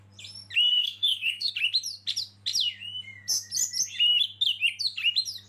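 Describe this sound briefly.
Oriental magpie-robin (kacer) singing energetically.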